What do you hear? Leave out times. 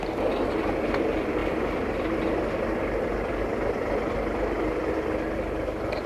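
Hino 500 6x4 dump truck's diesel engine and drivetrain running steadily as it drives, heard from the cab, with a few light clicks and rattles.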